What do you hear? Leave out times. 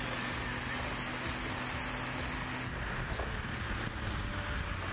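Stock BMW 330Ci's straight-six engine running steadily at track speed, with wind and road noise through the open top.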